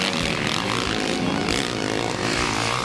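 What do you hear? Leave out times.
Motocross dirt bike engines revving hard, their pitch repeatedly climbing and dropping as the riders accelerate and back off over the jumps.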